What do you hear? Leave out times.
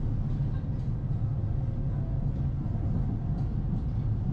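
Dalian Metro Line 12 train running steadily at speed between stations, heard from inside the car.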